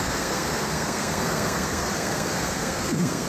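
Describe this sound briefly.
Mountain stream rushing over boulders and small cascades.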